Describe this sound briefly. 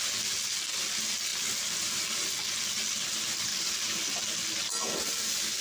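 Chopped onions frying in oil in a kadai, a steady sizzling hiss.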